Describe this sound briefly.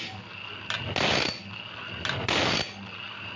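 Homemade automatic band-saw blade sharpener running through its cycle.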